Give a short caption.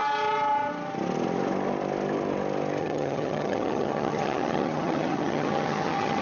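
Passenger train passing a level crossing.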